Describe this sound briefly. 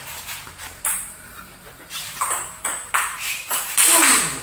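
Table tennis rally.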